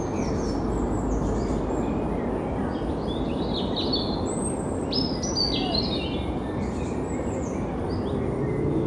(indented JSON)
{
  "title": "Dulwich Wood",
  "date": "2010-04-16 16:20:00",
  "description": "Recorded during the flypath closure week due to the ash cloud.\nRecorder: Edirol R4 Pro\nMicrophones: Oktava MK-012 in Bluround® setup",
  "latitude": "51.43",
  "longitude": "-0.07",
  "altitude": "97",
  "timezone": "Europe/London"
}